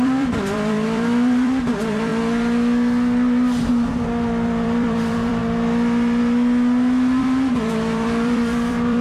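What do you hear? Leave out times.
Mitsubishi Lancer Evolution X hill-climb car's turbocharged 4B11 four-cylinder engine, heard onboard under hard acceleration at high revs.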